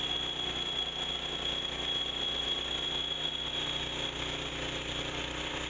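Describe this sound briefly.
Woodland Mills HM126 portable bandsaw sawmill: its engine runs steadily.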